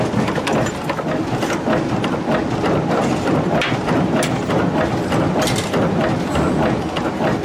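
A mechanical forging power hammer striking rapidly on a hot axe head in its dies: a dense, continuous metallic clatter of blows.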